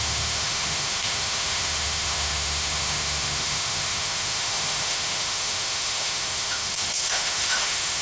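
Okra sizzling in oil in an iron kadai, a steady hiss. Near the end a metal spatula clicks and scrapes against the pan as the okra is stirred.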